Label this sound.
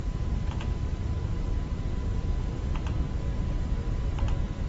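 computer click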